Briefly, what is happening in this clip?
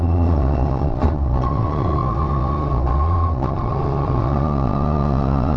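Race car engine heard from inside the caged cockpit at full racing pace. Its pitch climbs and drops again and again as it revs up, shifts and backs off, over steady road and wind noise.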